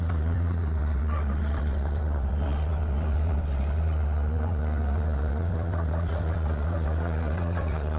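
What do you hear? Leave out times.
Heavy diesel engine of a bulldozer running steadily and loudly.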